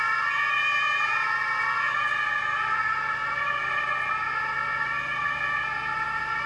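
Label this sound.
siren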